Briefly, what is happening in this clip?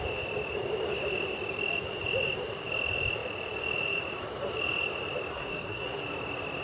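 Insect trilling steadily at one high pitch, pulsing slightly.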